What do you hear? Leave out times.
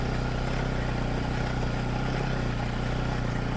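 Motorcycle engine running steadily while riding off-road.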